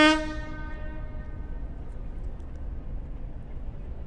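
Horn of a CFR class 060-DA diesel-electric locomotive giving one short blast, its tone fading away over about a second: the signal before the train pulls out of the station.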